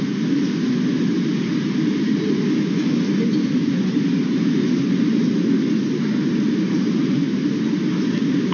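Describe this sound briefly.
Steady low rumble of room noise in a large chamber, with no distinct events.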